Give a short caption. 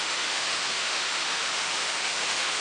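Quicksilver ultralight in steady cruising flight: a loud, even rush of wind over the open cockpit, with the steady drone of its engine and propeller underneath.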